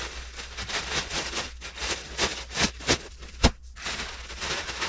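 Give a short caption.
Plastic garment bags and clothing rustling and crinkling as they are handled and sorted.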